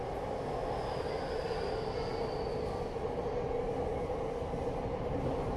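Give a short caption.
Interior running sound of a Tokyo Metro 7000 series train.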